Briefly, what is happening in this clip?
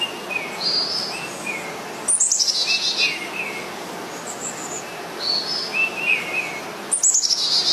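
A flock of ringneck parakeets calling: a steady run of short chirps, many in quick pairs.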